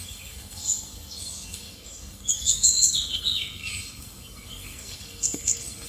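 A bird calls once about two and a half seconds in: a short run of high chirps stepping down in pitch, over a steady low background hum.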